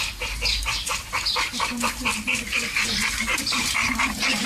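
Chow chow dogs panting and whimpering, with many short snuffling clicks; a low whine starts about two seconds in.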